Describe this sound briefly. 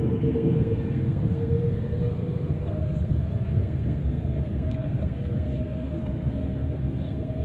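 Airliner cabin noise during taxi: the jet engines running at low taxi power as a steady low rumble.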